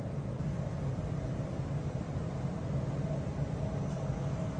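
Steady low mechanical hum with a constant drone and a faint higher steady tone above it, not changing in level.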